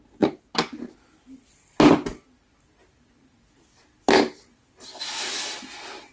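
Four short knocks of a plastic sand mould against a tabletop, the loudest about one and a half seconds in, then a soft rustle of hands gathering kinetic sand on the table.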